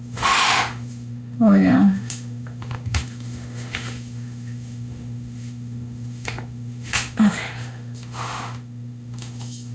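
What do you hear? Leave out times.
Stickers and paper being handled on a spiral-bound planner: a handful of small sharp clicks and taps and a few brief rustles as sticker pieces are peeled off their sheet and pressed onto the page, over a steady low hum.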